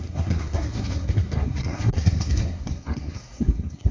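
Open-sea ambience from a small boat: a heavy, unsteady low rumble with faint, distant voices of swimmers.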